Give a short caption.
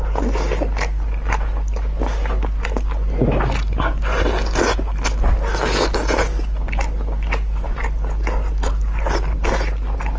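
Close-miked eating sounds: biting, chewing and tearing meat off a chicken bone by hand, with irregular wet clicks and smacks, over a steady low hum.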